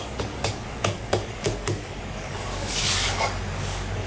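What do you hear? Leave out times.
Wooden dabla tapping and knocking on a paratha roti cooking on an iron tawa.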